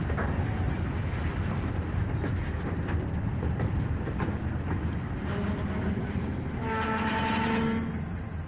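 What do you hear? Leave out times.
Freight train moving slowly, its wagons rumbling and clattering over the rails.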